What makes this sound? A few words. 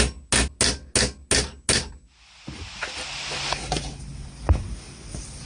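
hammer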